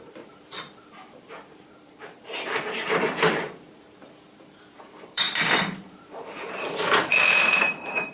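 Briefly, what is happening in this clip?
Steel clamp and a steel plate being handled on a milling machine table: metal clinks, clicks and scrapes as the clamp is loosened and the plate is shifted free.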